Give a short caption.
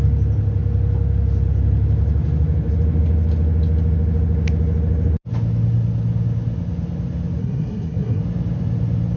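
Inside a moving diesel passenger train.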